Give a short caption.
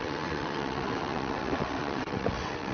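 Earthmoving machinery at work.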